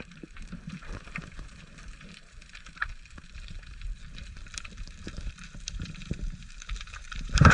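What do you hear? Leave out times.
Underwater sound on a diver's camera: water rushing and gurgling against the housing, with many scattered sharp clicks and crackles.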